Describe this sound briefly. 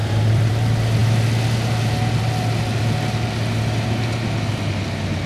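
Caterpillar 972H wheel loader's diesel engine running while it works.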